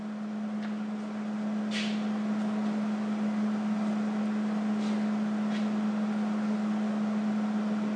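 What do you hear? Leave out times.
Wire-feed welder laying two tack welds on a steel truck-frame splice.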